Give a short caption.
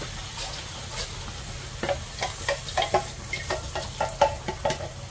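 Diced chicken and pisto sizzling in a frying pan.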